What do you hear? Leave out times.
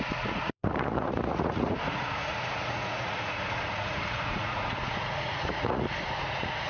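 New Holland self-propelled forage harvester running steadily under load, its engine and chopping cutterhead making a continuous loud drone as it picks up and chops grass for silage.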